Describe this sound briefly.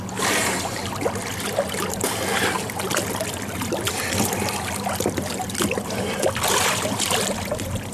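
Water splashing and sloshing close to the microphone as a person swims, pushing an inflatable boat. The splashes come irregularly.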